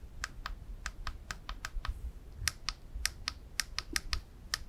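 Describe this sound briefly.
Google Pixel 9's side buttons being pressed over and over, giving about twenty crisp clicks, some in quick pairs.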